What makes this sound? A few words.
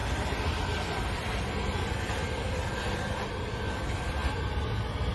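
vacuum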